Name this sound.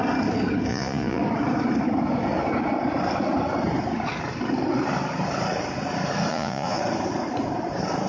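mini bike engine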